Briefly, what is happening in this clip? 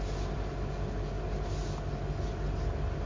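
Steady low hum in the room.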